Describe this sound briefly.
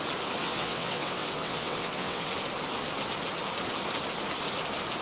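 Heavy rain falling steadily, with a few sharper drop ticks standing out here and there.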